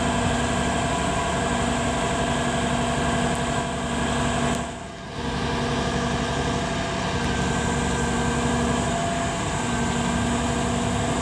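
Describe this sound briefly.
2014 International WorkStar 7400 grapple truck's diesel engine running steadily while the hydraulic grapple loader is worked.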